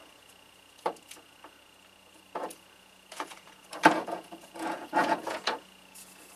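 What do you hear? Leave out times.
Light knocks, taps and rubbing from a salt rock lamp being handled and shifted on a table.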